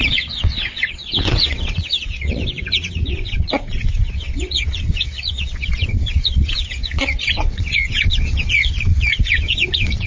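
A flock of young chickens peeping and cheeping constantly as they feed, many short high calls a second with a few lower clucks. A couple of sharp taps stand out, the loudest about seven seconds in.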